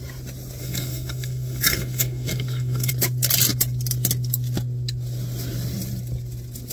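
Packaging being handled: a sharp click about one and a half seconds in, then a scatter of clicks and crinkles from a Tootsie Roll tube bank and its plastic lid, which stop about four and a half seconds in. A steady low hum runs under it in the car cabin.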